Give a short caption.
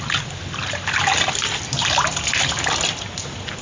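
A damp drying cloth wiping and rubbing wet plastic engine-bay parts around the air filter housing, with water trickling and dripping. Faint and irregular.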